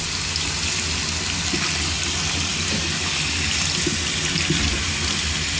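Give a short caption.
Bathroom sink faucet running steadily, its stream splashing onto a child's cupped hands.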